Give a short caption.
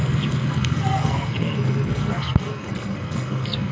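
Chickens pecking cooked rice from a steel bowl.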